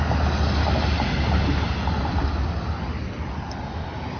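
Road traffic passing close by: a pickup truck towing a trailer goes past with a low engine rumble and tyre noise that swell about half a second in and then ease off as an SUV follows.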